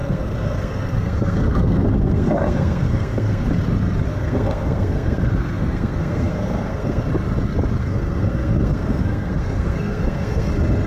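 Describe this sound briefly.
Fishing boat's engine running steadily under way, with wind buffeting the microphone and water rushing past the hull.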